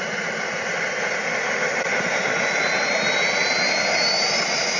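Jet engine spooling up: a steady rushing noise with a thin high whine that slowly rises in pitch.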